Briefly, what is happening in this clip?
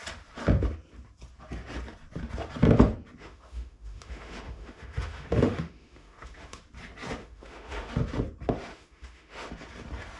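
Bread dough being kneaded by hand in a mixing bowl.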